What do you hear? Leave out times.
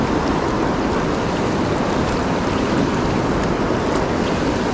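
Fast river current rushing steadily past, a loud even wash of water.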